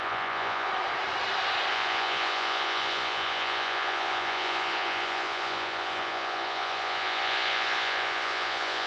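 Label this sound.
jet engine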